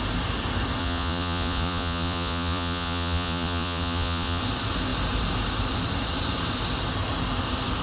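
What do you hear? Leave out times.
Hot air rework station blowing a steady hiss of hot air over flux-covered RAM chips to reflow their solder; the tone of the hiss shifts a few times.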